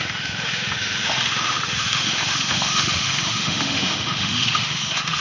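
Shallow muddy water sloshing and trickling steadily as several people grope through it with their hands for fish.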